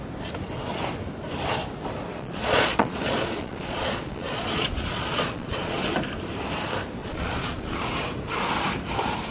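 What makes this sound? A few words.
paintbrush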